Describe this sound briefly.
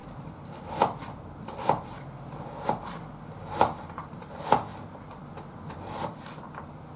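Kitchen knife dicing a carrot on a cutting board.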